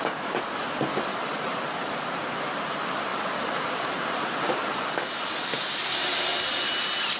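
A few light knocks of a wooden mallet tapping wooden boards held in corner clamps, four in all, three of them close together near the start, over a steady hiss. For the last two seconds a brighter, high hiss with a faint whine comes in and cuts off abruptly.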